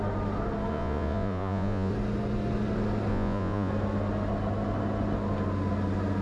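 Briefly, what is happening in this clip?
John Deere 850J crawler dozer's diesel engine running steadily under load while the blade pushes dirt. A higher whine above the engine note drifts slowly up and down in pitch.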